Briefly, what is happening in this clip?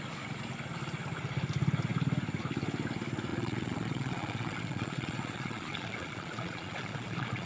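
Fast-flowing stream water rushing steadily.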